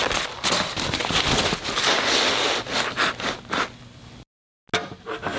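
Crumpled brown packing paper rustling and crinkling as hands dig through a cardboard box, with many sharp crackles. After a brief break about four seconds in, metal scrapes as pliers work the cap of a metal fuel can.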